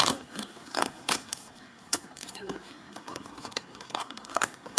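Cardboard advent calendar door being opened and a plastic-wrapped tube pulled out: irregular crinkling, rustling and clicking of card and plastic packaging, sharpest just after the start, over a faint steady hum.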